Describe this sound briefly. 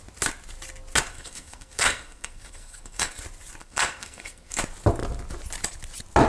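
A deck of tarot cards being shuffled by hand: a series of separate sharp card snaps and taps.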